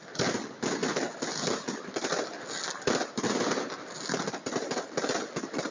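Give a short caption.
Aerial fireworks bursting overhead in a rapid, unbroken barrage of bangs and crackles.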